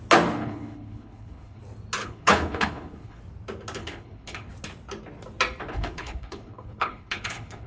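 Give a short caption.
A socket ratchet clicking and steel hand tools clinking and knocking against a metal lathe bed and stand while the bed's mounting bolts are worked on after a shim is added. The clicks come irregularly, with a few sharper knocks standing out.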